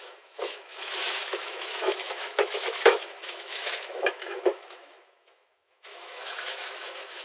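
Someone handling things in a kitchen: irregular rustling with a few sharp clicks and knocks in the first half, a short pause, then more rustling.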